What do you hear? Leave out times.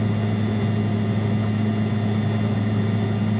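Steady in-flight drone of a Mitsubishi MU-2 Marquise's twin Garrett turboprop engines and propellers. A strong, even low hum sits beneath a constant higher whine, with no change in pitch or level.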